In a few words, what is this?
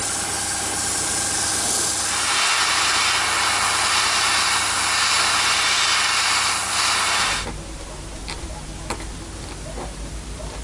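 spray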